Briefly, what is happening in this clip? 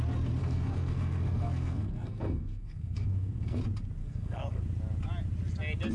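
A Toyota Tacoma's engine running steadily as it crawls over boulders.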